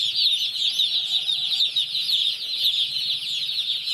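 A brooder full of newly arrived domestic chicken chicks peeping all together: a dense, steady chorus of many short, high cheeps, each falling in pitch and overlapping the next.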